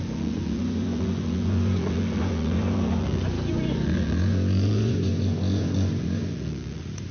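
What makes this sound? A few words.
quad engine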